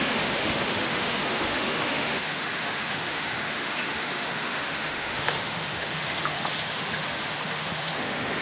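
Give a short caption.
Steady rain falling, a constant hiss with scattered single drops ticking close by.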